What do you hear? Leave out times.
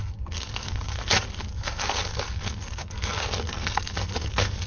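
Thin clear plastic packaging crinkling and crackling in irregular bursts as it is handled and opened.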